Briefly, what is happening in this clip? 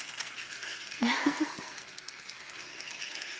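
Battery-powered toy train running around a small circular plastic track, its little motor and gears giving off a steady rattling, clicking run as the wheels tap along the rails.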